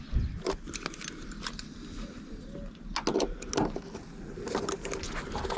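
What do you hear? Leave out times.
Metal clicking and clinking of a folding Torx key set as a key turns the bolts of a car door striker to tighten it, the other keys rattling against each other.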